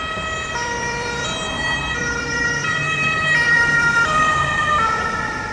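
Ambulance siren alternating between two tones over a low rumble of road noise. Around the middle its pitch shifts lower as the vehicle passes: the Doppler effect.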